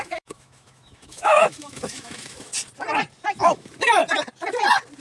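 People's voices calling out in short shouts, over a faint steady low hum.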